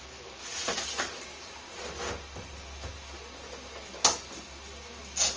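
A stick umbrella being unfurled, opened and handled: fabric rustling and the frame clicking, with the sharpest click a little after four seconds in and another scraping click about a second later. A steady low hum runs underneath.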